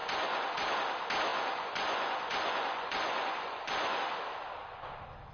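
Sig Sauer Mosquito .22 LR pistol firing seven shots, about one every half to three-quarters of a second, each echoing off the range's block walls, stopping about four seconds in; a faint click follows near the end. The string ends without the slide locking back on the empty magazine, which the owner puts down to a worn-out magazine.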